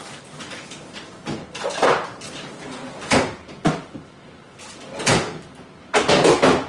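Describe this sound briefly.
Kitchen cupboard doors and drawers opening and closing, a string of separate knocks and bangs.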